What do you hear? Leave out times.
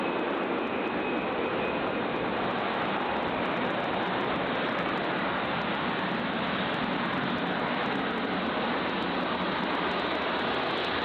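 A B-52 Stratofortress's eight turbofan jet engines running at take-off power, a loud steady jet roar.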